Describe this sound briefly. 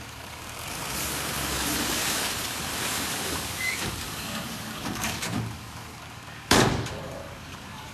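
Bulldozer's diesel engine running steadily under irregular clanking and scraping.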